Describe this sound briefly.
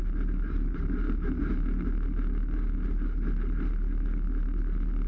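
Polaris RZR 570 side-by-side's single-cylinder engine running steadily as the machine drives along a dirt trail, with an even drone and no revving changes.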